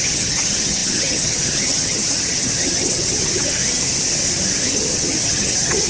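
A chorus of cicadas making a steady, high-pitched shrill drone that doesn't change.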